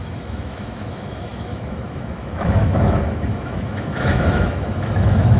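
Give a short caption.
Tatra KT4D articulated tram running past close by, its wheels rumbling on the rails with the hum of its drive.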